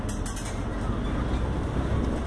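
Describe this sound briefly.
Mercedes-Benz OF-1721L city bus on the move, heard from inside.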